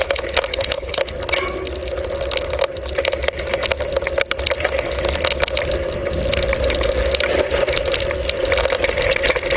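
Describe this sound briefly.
Mountain bike riding over a rocky dirt trail, heard through a handlebar-mounted camera: a steady rush of wind and tyre rumble with constant rattling and clattering of the bike over stones.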